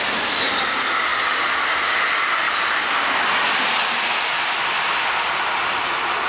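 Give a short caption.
NJ Transit ACES passenger train of bilevel coaches passing close by at speed.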